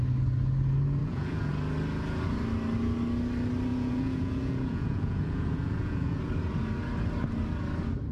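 Ford 5.8-litre petrol V8 running loud with no silencer, heard from inside the cab as the truck accelerates. The engine pitch climbs for a couple of seconds, then drops back about halfway through.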